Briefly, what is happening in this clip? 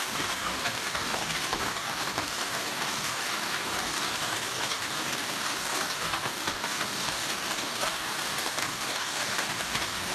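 Heavy downpour with hail: a dense, steady rush of rain and hailstones pelting the ground, full of fine pattering ticks.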